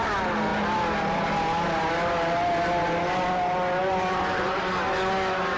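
A racing vehicle's engine running loud and close, under hard throttle. Its pitch drops sharply just after the start, then climbs and wavers as it is revved.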